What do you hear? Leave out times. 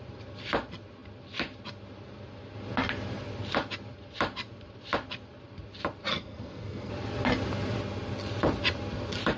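Chinese cleaver slicing a carrot into sticks on a plastic cutting board.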